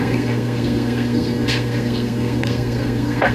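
Light handling clicks from a plastic model car being moved about, with a sharper, louder tap near the end, over a steady low electrical hum.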